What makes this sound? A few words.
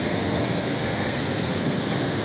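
ocean waves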